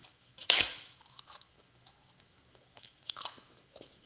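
A man chewing a paper playing card: one loud sharp bite about a second in, then faint, scattered chewing clicks.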